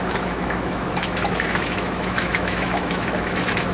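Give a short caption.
Plastic package of sauced ribs being handled and pulled open: faint scattered crinkles and ticks over a steady low hum.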